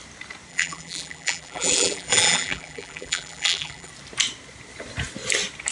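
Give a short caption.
Person eating spaghetti: chewing and small mouth sounds, with a metal fork and spoon clinking against a porcelain bowl.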